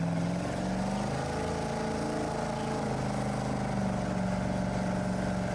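Carbureted 454 big-block Chevy V8 of a vintage jet boat running under way, with a steady rush of wind and water. The revs rise about a second in and ease back again around three to four seconds in.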